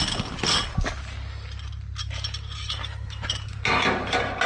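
Metal clinking, clicking and rattling from sheet-metal gutter and clamp work, with two clusters of sharp clinks, over a steady low hum that sets in about a second in.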